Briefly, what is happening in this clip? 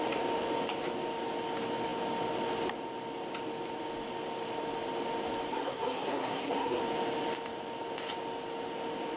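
TIG welding arc running with a steady high-pitched buzz over a hiss, broken by a few sharp crackles.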